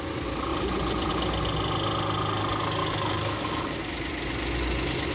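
Suzuki Alto 660cc three-cylinder engine idling just after starting, with the A/C off: running steadily at a stable rpm with no knocking. The engine note eases slightly about three and a half seconds in.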